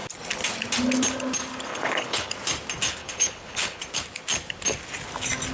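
Metal tent pegs being set into a gravel pitch: a run of irregular sharp metallic clinks and taps, some with a short bright ring, mixed with gravel scraping.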